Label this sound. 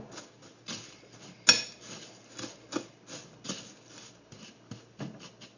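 spoon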